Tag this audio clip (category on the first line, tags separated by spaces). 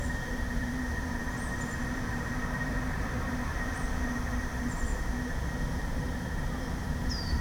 Soundscapes > Nature
artistic-intervention soundscape modified-soundscape alice-holt-forest data-to-sound Dendrophone phenological-recording raspberry-pi nature field-recording weather-data sound-installation natural-soundscape